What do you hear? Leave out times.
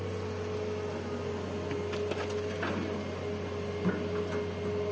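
Old Hitachi EX200 hydraulic excavator's diesel engine running steadily under load while the bucket dumps soil into a steel dump-truck bed, with crunching and knocks of earth and stones falling into the bed.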